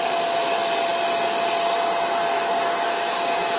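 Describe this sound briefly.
Handheld hair dryer running steadily, a rushing blow with a steady whine.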